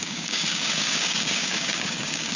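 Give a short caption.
Marinated rabbit pieces sizzling on a gas grill's grate as they are turned with metal tongs.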